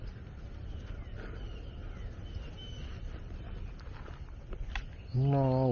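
Outdoor ambience with a low rumble and faint bird chirps. Then, in the last half-second, a man's drawn-out wordless voice, falling in pitch at its end, is the loudest sound.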